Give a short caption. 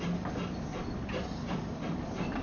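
A narrow-gauge train hauled by a Hudswell Clarke 0-6-0 pannier tank steam locomotive runs past. Its wheels click over the rail joints under a steady rumble.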